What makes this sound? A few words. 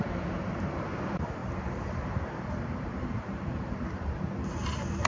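ambience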